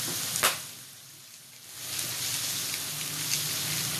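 Food sizzling on an electric hotpot grill, with a sharp click about half a second in. The sizzle drops away for about a second, then comes back.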